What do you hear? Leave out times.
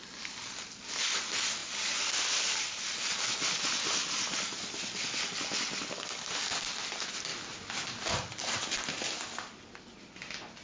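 Coarse salt pouring from a bag into an earthenware dish.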